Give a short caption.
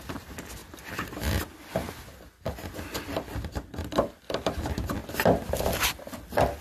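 Irregular clicks, scrapes and rubbing as a screwdriver pries and twists a plastic push-in retaining clip of a car door's weather strip loose.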